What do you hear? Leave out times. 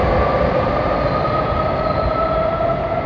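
N700S Kamome Shinkansen train accelerating away from the platform: its traction motor whine, in two tones, rises steadily in pitch while the running noise fades as it draws away.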